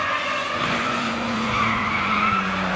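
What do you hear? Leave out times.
Cars driven hard on a race track, engines revving up and falling in pitch as they pass.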